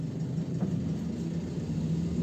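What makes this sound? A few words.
bus engine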